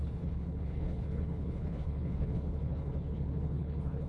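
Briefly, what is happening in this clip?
KiHa 40 diesel railcar's engine running steadily, a low, even drone that holds one pitch without revving up or down.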